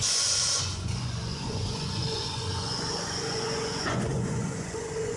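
Paper-pulp egg tray forming machine running with a steady low hum and a steady tone above it, and a short loud burst of hissing air about half a second in.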